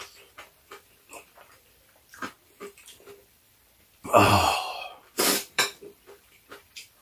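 Mouth and chopstick sounds of someone eating spicy noodles: faint chewing and soft clicks, then a loud burst of breath about four seconds in and a short sharp hiss of breath a second later.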